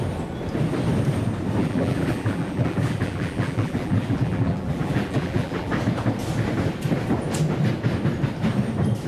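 Siemens EMU train heard from inside while running: a steady low rumble of wheels on the track, with irregular sharp clacks as the wheels pass over rail joints.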